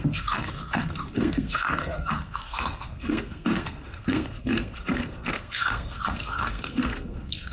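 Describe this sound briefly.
A person biting and chewing hard clear ice cubes.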